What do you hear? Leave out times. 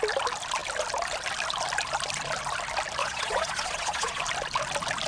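Shallow stream rushing and gurgling over rocks, a steady babble of running water.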